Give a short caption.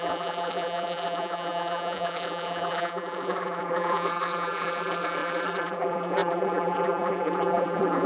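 TOS SN63B lathe running under a turning cut, its gear train whining steadily while a DCMT carbide insert cuts the outside of a metal wheel hub and chips break off.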